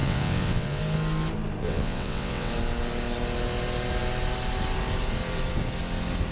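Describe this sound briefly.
Spec E30 race car's BMW 2.5-litre inline-six heard from inside the cabin under hard acceleration, engine pitch climbing steadily with each pull and dropping back a few times at gear changes or lifts, over constant wind and road noise.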